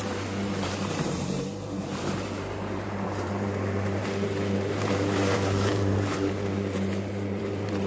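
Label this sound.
lawn mower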